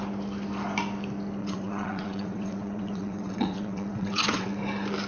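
Close-up chewing of crispy fried pork, with a few sharp clicks of cutlery on a plate about three and a half and four and a half seconds in, over a steady low hum.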